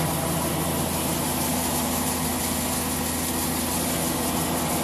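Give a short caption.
Maan soybean thresher running steadily while threshing, with a loud constant drone.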